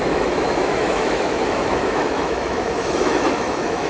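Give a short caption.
R62A subway cars of the 42 Street Shuttle moving past along the platform: a steady, loud rumble of wheels on the rails, echoing in the underground station.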